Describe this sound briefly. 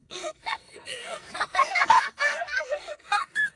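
Boys' voices talking and laughing.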